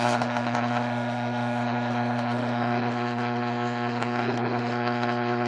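High-current electric arc drawn from two microwave oven transformers wired in series at about 4200 volts: a loud, steady electrical buzz with crackling.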